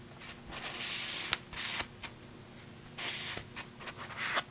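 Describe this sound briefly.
Blue paper shop towel rubbing mineral-oil-and-beeswax butcher block conditioner into small sanded walnut blocks.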